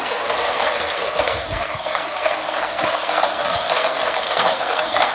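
Remote-controlled Lego passenger train running along plastic track: a steady motor whir with a rapid, uneven clicking of its wheels over the track.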